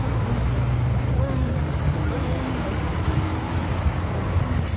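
Steady low hum of an idling engine under street traffic noise, with people's voices calling out faintly and one louder call near the end.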